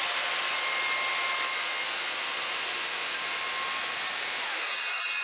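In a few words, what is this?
circular saw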